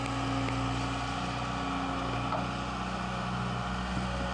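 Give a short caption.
Land Tamer amphibious tracked vehicle's engine running steadily as the vehicle drives, its note shifting slightly a few times.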